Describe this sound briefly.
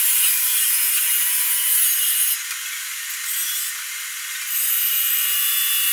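Overhead arm-mounted marble polishing machine, its spinning head grinding over marble slabs.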